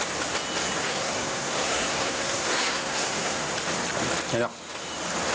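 A loud, steady rushing hiss, even and without any pitch or rhythm, in the manner of heavy rain, running until a short spoken line near the end.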